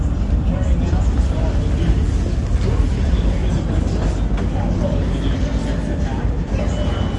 Soundscapes > Indoors
This soundscape captures the ambiance of a typical repair shop waiting room. Faint conversations mix with the low TV in background.